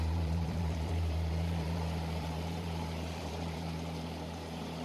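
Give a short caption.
Tractor engine running steadily under load, driving a disc super seeder through its PTO shaft.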